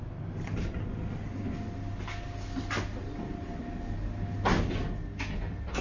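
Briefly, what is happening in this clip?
Inside a suburban electric train: the steady running hum of the carriage, broken by several knocks and thuds from the interior vestibule doors.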